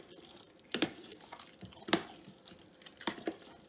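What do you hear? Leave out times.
A metal fork stirring a wet, soupy cornbread dressing mixture in a large stainless steel stockpot, with about ten sharp clinks of the fork against the pot at uneven intervals.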